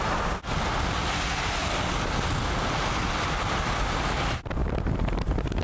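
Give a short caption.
Steady road and wind noise of a car driving at speed, heard from inside the vehicle.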